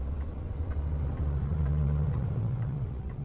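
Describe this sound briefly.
Semi truck's engine and road noise heard from inside the cab on a wet road: a low, steady rumble that changes abruptly in character a few times.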